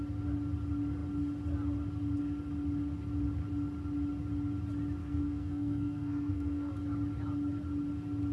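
Steady cabin drone inside a Boeing 777-200 moving on the ground, its jet engines at low power: an even hum tone over a low rumble.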